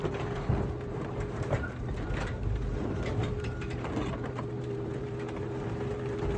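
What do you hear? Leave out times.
A John Deere 544K wheel loader's diesel engine running, with a reversing alarm beeping on and off at intervals. The sheet metal and glass of a 1981 Ford F-150 crunch loudly several times as the truck is pressed flat by the loader's bucket and the car crusher's lid.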